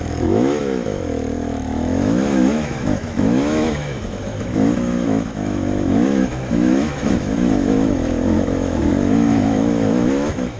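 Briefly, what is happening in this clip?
KTM enduro motorcycle engine revving up and down without pause as it climbs a steep, rocky trail.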